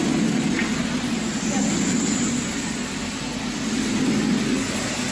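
Steady low rushing background noise of an indoor hall, with faint voices of people nearby.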